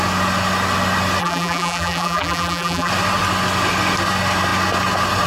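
Steady low electrical hum, like a running motor or mains hum, with two faint clicks, one at the start and one a little under two and a half seconds in.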